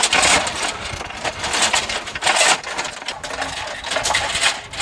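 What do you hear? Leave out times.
Linked machine-gun ammunition belt being handled and fed from a metal ammo can, a steady irregular rattle and clinking of cartridges and links.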